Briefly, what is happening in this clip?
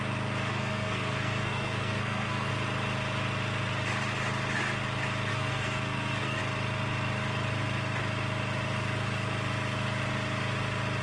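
Small gasoline engine driving the truck scale's hydraulic pump, running steadily.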